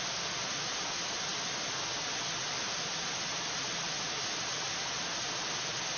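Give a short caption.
Steady hiss of static, strongest in the high frequencies, with no calls, knocks or other distinct sounds standing out.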